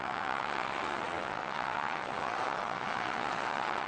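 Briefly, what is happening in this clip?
Motorway traffic: a steady rush of tyres and engines from articulated lorries and cars driving past, rising and easing as each vehicle comes by.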